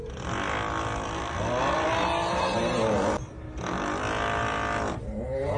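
Looped meme snoring sound: a long, drawn-out, wavering 'uuuugh' groan-snore repeated over a steady drilling noise. It breaks off briefly and restarts about three seconds in and again near the end.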